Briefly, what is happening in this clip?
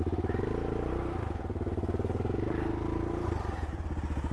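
Kawasaki KLR650's 650 cc single-cylinder engine running at low speed on a dirt single-track trail, with a steady, rapid beat of firing pulses.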